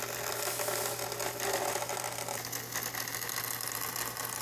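Vertical bandsaw running with a steady motor hum, its blade cutting through the black plastic lower section of a 2015+ Ford Mustang's front air vent assembly along a tape line.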